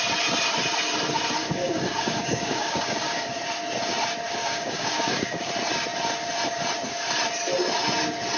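Band saw running and cutting through a thick softwood block along a curve: a steady hum from the saw under a rough, continuous rasp of the blade in the wood.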